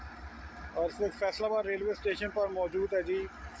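A voice speaking Urdu over a steady low rumble, with a pause at the start and another near the end.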